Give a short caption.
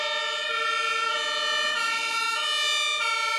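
Several German two-tone emergency sirens (Martinshorn) sounding at once, each stepping between its high and low note, out of step with one another.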